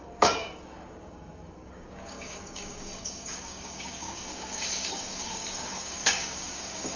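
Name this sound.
frying oil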